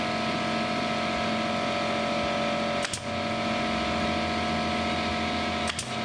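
Air compressor running with a steady hum and hiss, cutting off near the end, while a pneumatic nailer fires twice, sharp snaps about three and five and a half seconds in, driving nails through a wooden rail into turned spindles.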